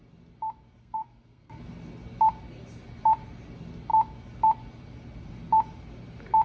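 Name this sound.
patient monitor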